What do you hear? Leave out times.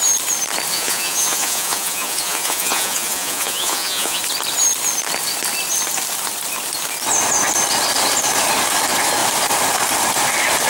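Steady rain falling on a pond, with many sharp, irregular ticks of drops and faint high chirps now and then.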